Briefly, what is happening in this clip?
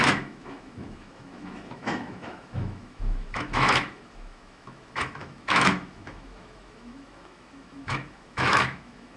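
Motorised LEGO cannon mechanism running.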